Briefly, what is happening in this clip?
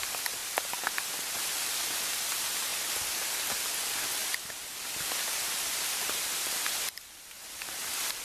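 Rain falling on leaves and the ground: a steady hiss with scattered ticks of drops. It cuts out abruptly a few times and swells back.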